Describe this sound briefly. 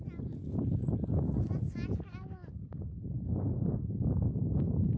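Voices calling out in the field over a steady rumbling noise.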